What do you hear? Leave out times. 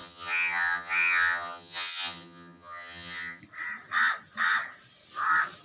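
Many short animal calls in quick succession, each rising and falling in pitch.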